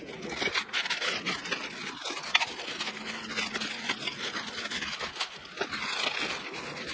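Clear plastic wrapping crinkling and rustling as it is pulled off the umbrella's metal base parts, with irregular crackles and one sharper crack about two seconds in.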